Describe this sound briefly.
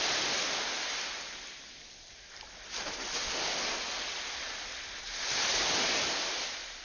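Surf washing onto a beach.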